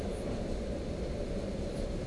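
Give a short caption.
Suburban electric train running along the track, heard from inside the passenger car as a steady low rumble.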